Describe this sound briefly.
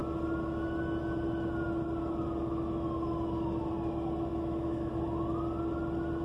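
Steady hum and drone of a New Flyer C40LF natural-gas bus's John Deere engine heard from inside the cabin.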